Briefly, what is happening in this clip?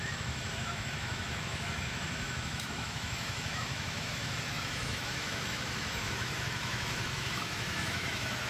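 Wind buffeting the camera microphone.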